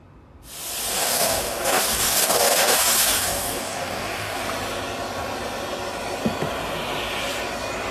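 Steam hissing from the hand nozzle of a self-service upholstery steam-cleaning and disinfection machine as it blasts steam into a car's door and interior trim. The hiss starts suddenly about half a second in, is loudest for the next few seconds, then settles into a steady, softer hiss.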